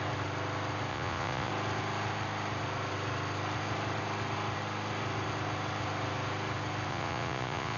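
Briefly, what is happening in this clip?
Four-cylinder motorcycle engine idling steadily while its carburetors are synchronized against a vacuum manometer.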